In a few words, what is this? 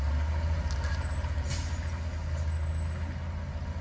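truck engine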